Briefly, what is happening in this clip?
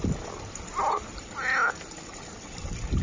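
European green frogs (water frogs) croaking in a pond.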